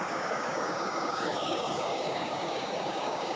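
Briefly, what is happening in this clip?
Steady rushing of water flowing along a shallow ditch, a continuous hiss with slowly sweeping shifts in tone.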